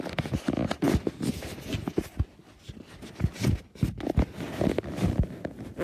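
Handling noise on a tablet's microphone: irregular knocks, bumps and fabric rubbing as the tablet is jostled and pressed against a hoodie.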